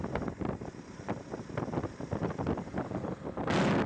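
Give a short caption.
Wind buffeting a phone's microphone on a moving motorcycle, mixed with the running of motorcycle engines alongside.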